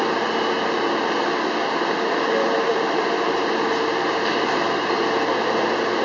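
Steady hum and hiss of an Alstom R160A-2 subway train standing in the station, its ventilation and onboard equipment running with a steady mid-pitched drone.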